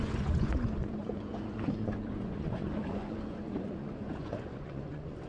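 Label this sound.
wind and boat motor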